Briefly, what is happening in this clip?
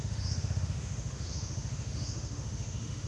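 Forest ambience.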